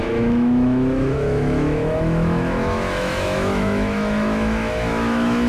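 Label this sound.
car engine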